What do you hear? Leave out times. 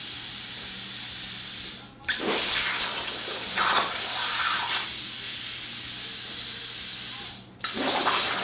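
Hypertherm plasma cutter on a CNC table cutting 16-gauge mild steel: a loud, steady high hiss of the arc.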